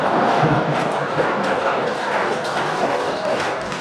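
Comedy club audience laughing and clapping after a punchline, dying down toward the end.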